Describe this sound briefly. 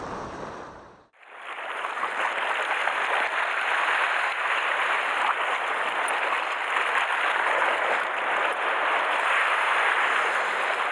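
Sea surf washing over and against shore rocks, a steady rushing wash with some wind on the microphone.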